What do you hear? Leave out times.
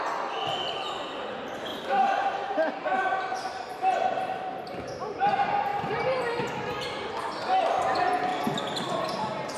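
Basketball bouncing on a hardwood gym floor during a game, with spectators' voices echoing in a large gymnasium.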